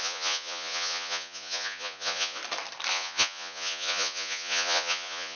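Packaging around a small metal cutting die being handled and unwrapped, crinkling irregularly, with one sharp snap about three seconds in.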